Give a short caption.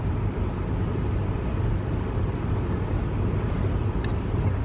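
Steady low rumble of a car's engine and road noise heard from inside the cabin.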